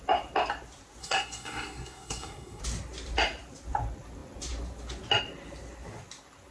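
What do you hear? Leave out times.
Light, irregular clinks and taps from a glass mixing bowl being tipped and knocked to shake the last ground turkey out onto a platter, a dozen or so short taps.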